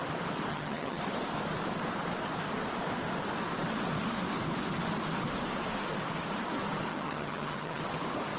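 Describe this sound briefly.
Mountain creek water running, a steady loud rush.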